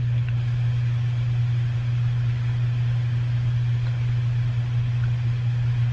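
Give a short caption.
A steady low hum that does not change in pitch or level, with no speech over it.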